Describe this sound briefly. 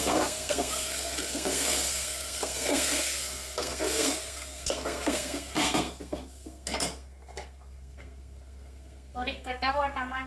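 A metal spoon stirring and scraping chicken and green masala paste as it fries in an aluminium pressure cooker.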